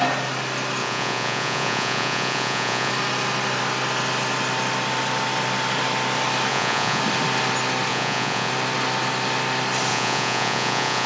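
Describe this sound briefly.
Heavy diesel construction machinery running, with uneven engine noise, a few knocks and faint intermittent high beeps.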